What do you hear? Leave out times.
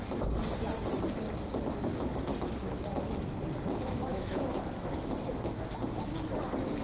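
Street ambience of passers-by talking indistinctly.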